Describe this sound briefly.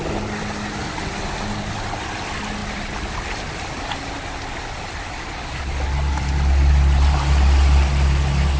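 Small waves washing up and running back on a sandy beach.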